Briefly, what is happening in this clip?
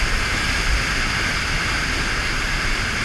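Whitewater of a river rapid at high flow rushing steadily close by.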